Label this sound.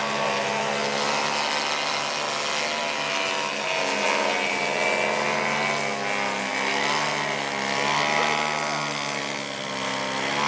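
model airplane engine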